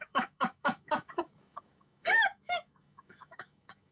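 A woman laughing hard: a quick run of 'ha-ha' bursts, about four a second, then one louder, higher squealing laugh a little past halfway, trailing off into small, quieter giggles.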